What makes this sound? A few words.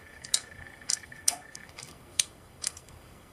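clicks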